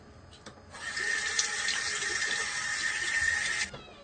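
Water tap running steadily into a sink, turned on about a second in and shut off just before the end, for rinsing the face after cleansing.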